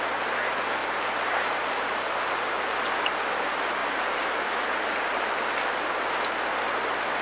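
Steady outdoor rushing noise at an even level, with a few faint, very short high ticks scattered through it.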